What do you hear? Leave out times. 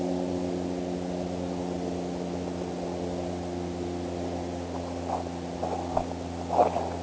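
Steady electrical hum with a stack of overtones over a haze of noise, the camera's poor audio recording.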